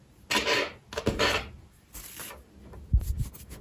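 Rustling and light scraping of wool-silk tweed yarn and knitted fabric as a blunt tapestry needle picks up stitches off the knitting needles and the yarn is drawn through, in a few short bursts. A single soft knock a little after three seconds in.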